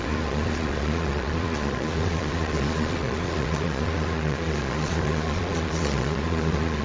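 Steady low background hum and rumble, with a faint brief rustle of silk fabric being handled about six seconds in.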